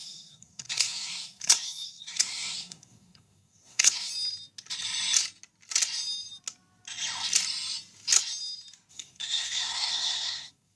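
Plastic parts of a DX Sakanamaru toy sword being worked by hand: a sharp click and then a short squeaky scrape, repeated about once a second, as the handle section snaps and slides along the blade.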